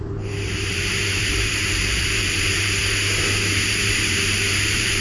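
ESU LokSound sound decoder in a Jouef 140C steam locomotive model, playing a steady steam hiss through the model's small speaker. The hiss comes on about half a second in, with the locomotive standing still.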